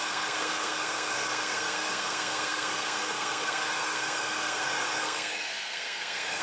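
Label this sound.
soldering iron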